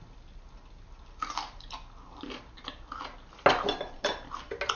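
Close-up eating sounds: a mouthful of grilled vegetable being bitten and chewed, with moist crunchy clicks. They start about one and a half seconds in, and the sharpest crunch comes near the end.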